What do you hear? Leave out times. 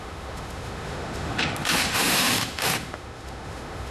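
Cordless power driver with a 10 mm socket spinning out the bolts that hold a car's underbody splash shield to the subframe. It runs in two bursts.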